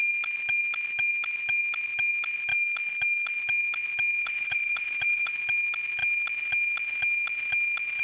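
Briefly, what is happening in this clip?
NOAA 19 weather satellite's APT image signal as received by a software-defined radio.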